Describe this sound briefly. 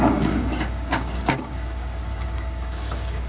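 A diesel pickup idling as a steady low hum.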